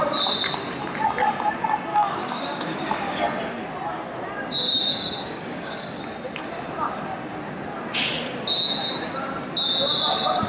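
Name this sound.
whistle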